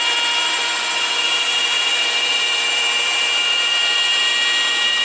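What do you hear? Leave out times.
Rotary polisher with a blue hard-foam cutting pad running steadily against a painted aircraft fuselage panel, giving an even motor whine. This is the aggressive knockdown step, cutting the oxidation off faded paint.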